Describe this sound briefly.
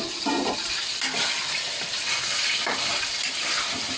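Pork longganisa sausages frying and sizzling in a stainless-steel wok. A wooden spatula stirs them, scraping and knocking against the pan in many short ticks.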